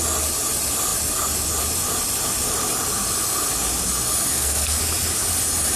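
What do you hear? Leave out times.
Airbrush spraying paint: a steady hiss of compressed air.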